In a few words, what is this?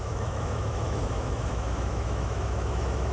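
diesel locomotive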